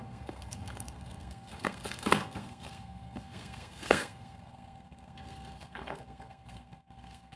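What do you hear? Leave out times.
Clear plastic bubble-wrap packaging crinkling and rustling as a parcel is unwrapped by hand, with five sharp crackles.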